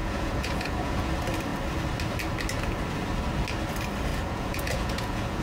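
Stamp & Seal adhesive tape runner being rolled and pressed onto cardstock, giving a dozen or so faint, irregular clicks and ticks.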